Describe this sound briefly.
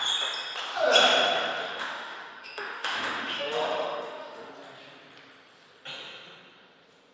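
Table tennis rallies: the plastic ball clicking rapidly back and forth off paddles and table. There are three rallies, with quieter pauses between points.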